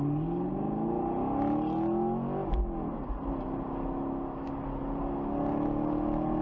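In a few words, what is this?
car engine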